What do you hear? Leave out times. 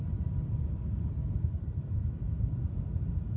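Steady low rumble and rush of the Shanghai Transrapid maglev train in motion, heard inside the passenger cabin.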